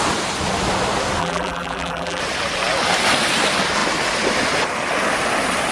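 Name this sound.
surf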